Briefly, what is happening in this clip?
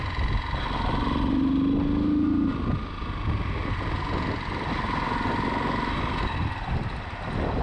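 Motocross motorcycle engine running as the bike is ridden.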